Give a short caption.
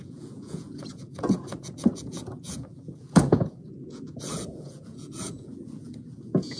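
Packing-up handling noise at the back of a truck camper.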